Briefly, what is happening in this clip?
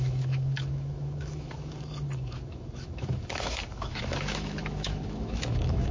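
Close-up chewing of cheese fries.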